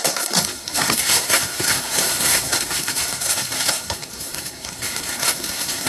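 Woven plastic tarp crinkling and rustling as it is handled and fastened against plastic mesh, with scattered small clicks and taps.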